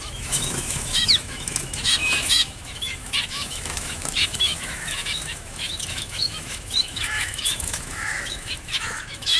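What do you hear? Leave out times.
A mixed flock of caged finches, Bengalese (society) finches among them, chirping and calling over one another, with occasional wing fluttering.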